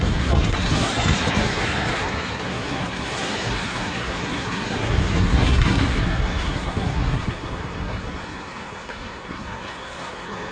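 Wind buffeting the microphone over the wash of sea waves on the shore. Strong gusts come near the start and again around the middle, then ease off toward the end.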